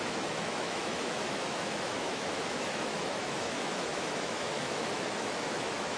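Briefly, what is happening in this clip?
A river in flood, swollen by heavy rain, rushing through brown rapids and over boulders as a steady, unbroken roar of white water.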